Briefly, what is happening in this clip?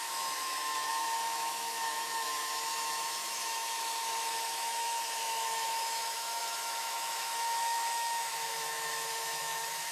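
Electric chainsaw on a Logosol chainsaw-mill carriage ripping lengthwise through a log. The motor gives a steady high whine under load, dipping slightly in pitch now and then.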